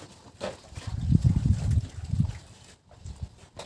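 Low, rough grunting from an animal, lasting about a second and a half and starting about a second in, with a few short clicks before and after it.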